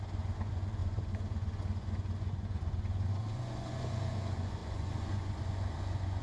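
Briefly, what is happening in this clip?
Polaris RZR 900 side-by-side's parallel-twin engine running as it drives a dirt trail, heard from inside the open cab.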